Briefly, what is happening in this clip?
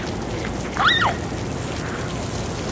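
Water from a street sprinkler spraying steadily onto wet pavement, a constant hiss.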